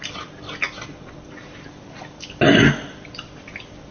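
A person's single short cough about two and a half seconds in, amid faint clicks of a fork against a bowl.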